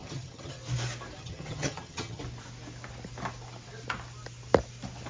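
Cardboard boxes of K-cup pods being handled and opened: light irregular taps, clicks and rustles, with one sharper tap late on, over a low steady hum.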